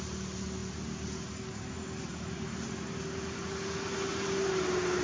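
A steady motor drone, like a vehicle engine running, over an even background hiss. The drone's pitch rises slightly and then stops about five seconds in.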